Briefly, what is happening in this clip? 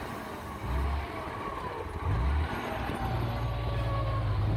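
Komatsu GD625A motor grader's diesel engine running under load as it grades, a steady low drone with a whine that drifts slowly up and down in pitch.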